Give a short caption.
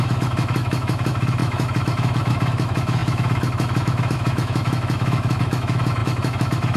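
Yamaha RX-King's two-stroke single-cylinder engine idling steadily through an aftermarket Altech C20 exhaust.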